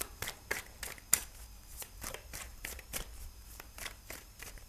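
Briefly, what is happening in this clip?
Tarot deck shuffled by hand: a fast, uneven run of crisp card clicks and snaps.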